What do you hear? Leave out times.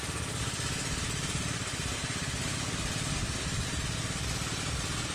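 Wind buffeting the microphone: a steady low rumble with no breaks.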